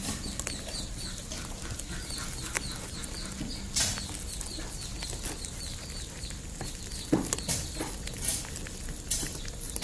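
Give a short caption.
Baby rabbits nibbling and crunching kernels off a cob of raw corn: a busy patter of small irregular clicks.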